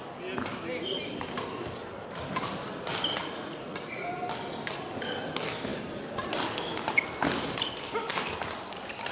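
Badminton rally: rackets striking the shuttlecock with sharp, irregular clicks, and shoes squeaking on the sports hall floor.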